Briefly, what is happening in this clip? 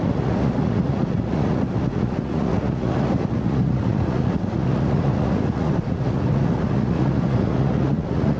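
Ski Nautique tow boat running steadily at speed, with wind buffeting the microphone and water rushing past, a constant noise that does not let up.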